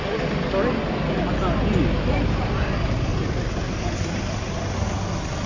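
Steady outdoor background noise with a low rumble, and people talking faintly in the background.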